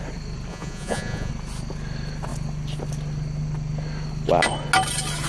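A vehicle engine idling as a steady low hum, with one sharp click just after the start and a short burst of hiss near the end.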